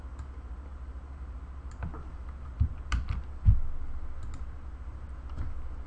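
Scattered clicks and taps of a computer keyboard and mouse, a few irregular keystrokes over several seconds, over a steady low hum.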